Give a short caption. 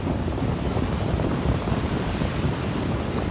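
Sea surf washing in the shallows, with wind buffeting the microphone.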